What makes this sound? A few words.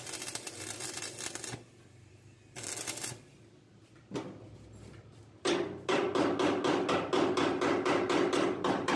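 hammer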